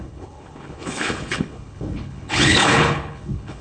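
Cordless drill running in several short bursts as it drills into the panelling of an aluminium-framed cooler box. The longest and loudest burst comes past the middle, with a whine that rises and then falls.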